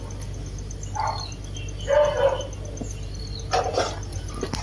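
A few short animal calls from farmyard animals, a pig, hens and baby monkeys, feeding together, with a sharp click near the end.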